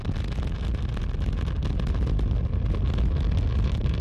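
Space Shuttle Columbia's twin solid rocket boosters and three main engines in full-thrust ascent: a steady deep rumble with constant crackling.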